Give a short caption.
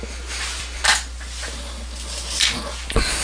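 Four sharp clicks with light rustling handling noise in between, over a steady low hum.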